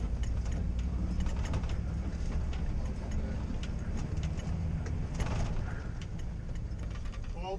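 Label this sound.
fire engine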